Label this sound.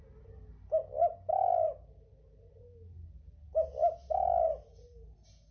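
spotted dove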